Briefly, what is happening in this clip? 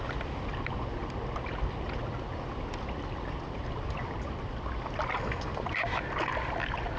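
Small waves lapping against shoreline rocks, with low wind rumble on the microphone and a few brief knocks, rustles and splashes from handling at the water's edge.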